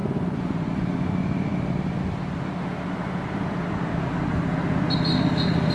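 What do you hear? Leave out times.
Motor vehicles running past on the road.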